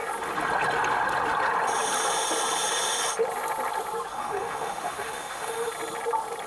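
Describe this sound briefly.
Breathing through a scuba regulator underwater: three slow breaths, each a rush of exhaled bubbles and a high hiss.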